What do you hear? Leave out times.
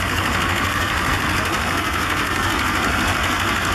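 A 1941 Guiberson T1020 nine-cylinder, 1021-cubic-inch radial diesel engine running steadily.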